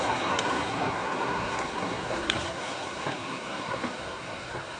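Tyre and road noise heard inside a car on a wet road, fading gradually as the car slows down, with a few faint clicks.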